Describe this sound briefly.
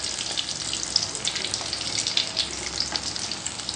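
Grated potato pieces deep-frying in oil in a metal kadai over high heat: a steady crackling sizzle made of many small, quick pops.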